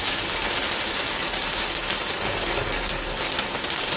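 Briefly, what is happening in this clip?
MIG welding arc crackling and sizzling steadily, a dense run of fast pops.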